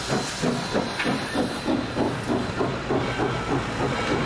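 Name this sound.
steam locomotive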